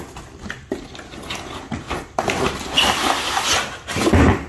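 Cardboard box being handled and shifted about: scraping and rubbing of cardboard with small knocks, and a heavier thump near the end.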